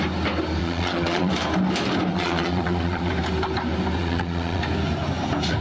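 Hitachi hydraulic excavator's diesel engine running steadily, with a clatter of rocks and fill soil tipping from its bucket into a steel dump-truck bed about one to two and a half seconds in.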